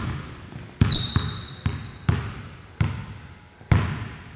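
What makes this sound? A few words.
basketball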